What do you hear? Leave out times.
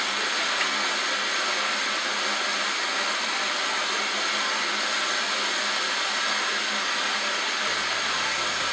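Two gas blowtorches burning with a steady, loud hiss of flame.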